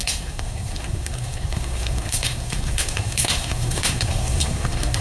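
Wood campfire crackling, with sharp irregular pops over a low steady rumble.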